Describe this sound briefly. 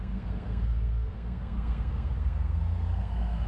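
City street traffic: a continuous low rumble of passing vehicles.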